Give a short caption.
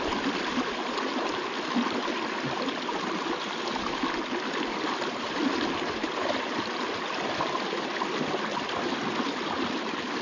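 Water rushing and splashing steadily where a culvert's outflow pours into a river.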